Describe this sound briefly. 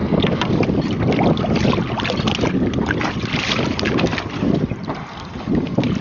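Wind buffeting the microphone over water lapping against a small boat's side, with scattered small knocks and rustles from handling the rod and baited rig.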